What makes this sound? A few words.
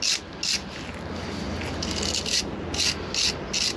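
wire brush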